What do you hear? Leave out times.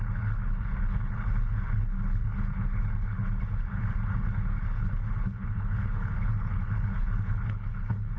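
Luscombe light aircraft's piston engine and propeller running steadily at low power as the plane taxis along the runway. The sound stays even, with no climb in revs.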